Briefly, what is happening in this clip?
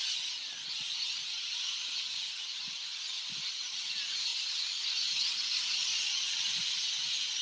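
A large flock of parrots screeching together overhead, a dense, continuous high-pitched din of many overlapping calls.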